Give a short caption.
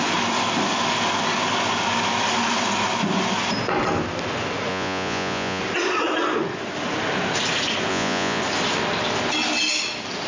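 Kitchen tap running steadily into a stainless-steel sink, with clinks of dishes and cutlery being handled.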